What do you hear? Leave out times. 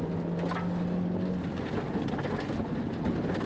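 Škoda Felicia's engine revving up and down, heard from inside the cabin as it is driven hard along a rough dirt track, with constant knocks and rattles from the bumpy surface.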